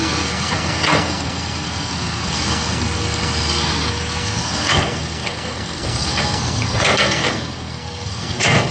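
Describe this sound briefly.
Loaded tipper truck with about an 8-ton load rating driving slowly over a rough harvested field, its diesel engine running steadily.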